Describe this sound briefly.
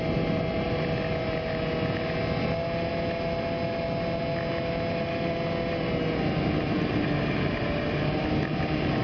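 Radio-controlled model plane's motor and propeller, heard from a camera on board, running at a steady pitch over rushing wind noise.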